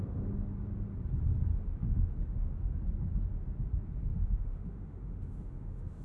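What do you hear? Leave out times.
Inside the cabin of a 2020 Mazda CX-30 on the move.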